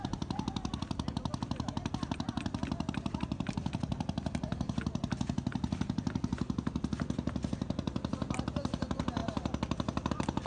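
A river boat's engine running steadily, with a rapid, even chugging.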